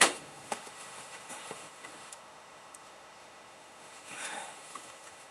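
Metal oil-filter strap wrench clicking and knocking as it is fitted and levered against an oil filter to loosen it: two sharp clicks at the start, then a few fainter ones. A short breathy noise follows near the end.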